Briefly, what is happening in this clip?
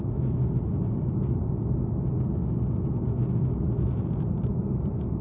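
Steady low drone of an Airbus A330's jet engines and rushing airflow, heard inside the passenger cabin during the climb after takeoff.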